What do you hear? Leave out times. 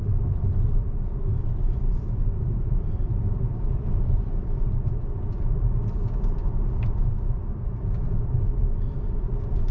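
Steady road and tyre noise heard from inside the cabin of a Tesla electric car cruising at about 35 mph, a low, even rumble with no engine sound.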